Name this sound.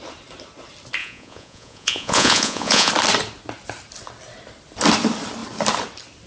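chip bag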